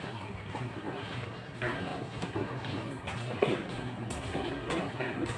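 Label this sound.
ambient noise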